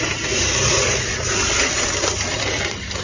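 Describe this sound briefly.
Blue painter's tape being peeled off and masking paper crinkling as the masking comes off a freshly spray-painted grille.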